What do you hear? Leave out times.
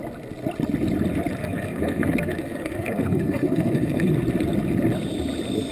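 A scuba diver's regulator breathing underwater.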